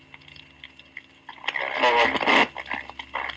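Police two-way radio traffic on a 1963 Dictabelt recording, played back at half speed. A short stretch of voice comes about one and a half seconds in, over a steady recording hum and scattered clicks.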